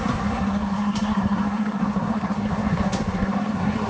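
Mercedes-AMG GT Roadster's twin-turbo V8 idling steadily, a low even pulsing exhaust note.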